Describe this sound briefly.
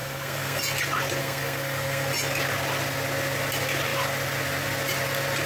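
Palm-fruit fritters sizzling as they deep-fry in mustard oil, over a steady hum.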